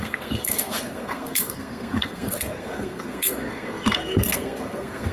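Hands shaping a stuffed dough ball on a wooden rolling board, giving scattered light clicks and taps at irregular intervals. A brief ringing clink comes about four seconds in.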